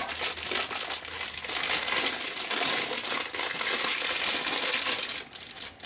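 Clear plastic bag crinkling as hands handle and open it, with a brief lull about six seconds in.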